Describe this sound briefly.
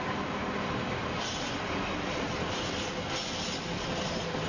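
GBRf Class 66 diesel locomotive, a two-stroke V12, running through and passing close by with an intermodal container train.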